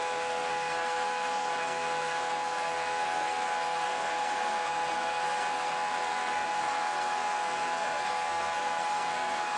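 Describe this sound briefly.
Engine room of a NOHAB M61 diesel locomotive: its EMD 567 V16 two-stroke diesel engine runs loud and steady while the train is under way, with a constant whine over the engine noise.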